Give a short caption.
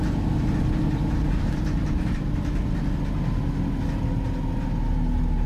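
Volvo B5LH hybrid double-decker bus heard from inside the lower deck while under way, its engine and drivetrain droning with pitch that rises and falls.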